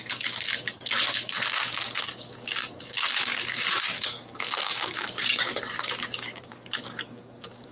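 Trading card pack wrappers crinkling and tearing in a run of irregular crackly bursts as packs are opened, stopping near the end.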